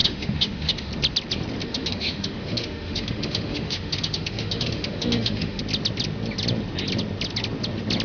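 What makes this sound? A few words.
hummingbird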